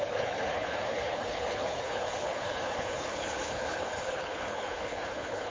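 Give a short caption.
Class 90 electric locomotive hauling a container freight train past.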